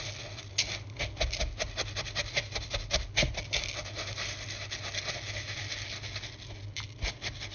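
Silicone spatula stirring crushed digestive biscuit crumbs with melted butter in a bowl: irregular scraping and clicking against the bowl, over a low steady hum.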